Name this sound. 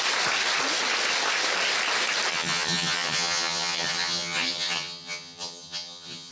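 applause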